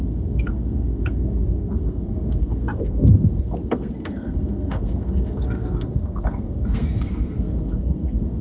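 Water lapping and gurgling against the hull of a bass boat over a steady low rumble, with scattered light clicks, a dull thud about two and a half seconds in and a brief hiss about six and a half seconds in.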